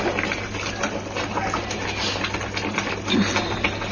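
Pot of water boiling with lettuce leaves in it, bubbling steadily with irregular small pops, as the leaves are turned with chopsticks; a steady low hum runs underneath.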